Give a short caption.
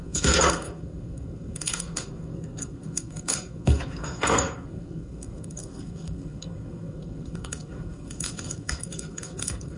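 Clear adhesive tape and plastic drinking straws being handled and taped together by hand.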